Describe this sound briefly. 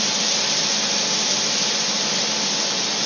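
Hot frying pan on an electric hob hissing and sizzling with the occasional tiny crackle as steam pours off it, the hiss slowly dying down. A steady hum runs underneath.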